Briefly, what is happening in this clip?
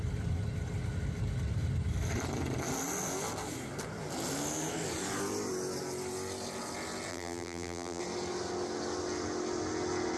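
A supercharged 392 Hemi V8 in a RAM 1500 pickup and a Dodge Challenger's V8 idle loudly at a drag strip's starting line.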